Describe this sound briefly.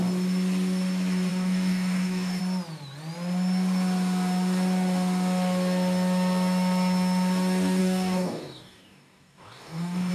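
Electric orbital finishing sander running against a wooden window frame, a steady motor hum over a sanding hiss. It is switched off and on again several times, its pitch falling as it winds down and rising as it spins back up.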